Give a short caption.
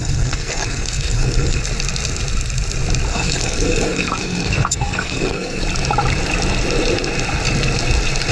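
Sea water sloshing and gurgling loudly and irregularly while snorkeling in choppy water.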